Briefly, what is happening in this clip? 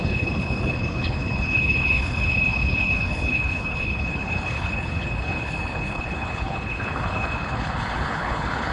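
Freight train's steel wheels squealing as the cars roll through a curve: several long, steady high-pitched squeals over the low rumble of the train.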